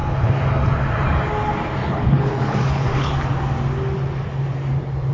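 Flatbed tow truck's engine idling with a steady low hum, under a hiss of outdoor noise.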